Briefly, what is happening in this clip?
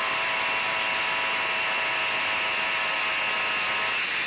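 Zündapp M50 Bergsteiger moped's 50 cc two-stroke engine running under way.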